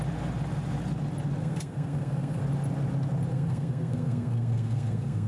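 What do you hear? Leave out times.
Car engine and road noise heard from inside the cabin while driving, loud and steady.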